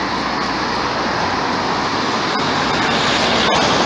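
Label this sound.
traffic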